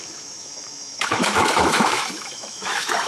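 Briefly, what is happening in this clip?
Water splashing at the side of the boat in several bursts.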